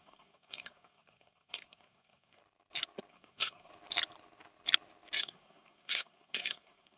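A person chewing a mouthful of Maggi noodles: a run of short mouth sounds, sparse at first and then about two a second from about two and a half seconds in.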